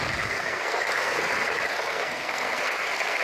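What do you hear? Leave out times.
Roof gravel being vacuumed through a long suction pipe: a steady, dense rattle of pebbles hitting the pipe walls with a rush of air.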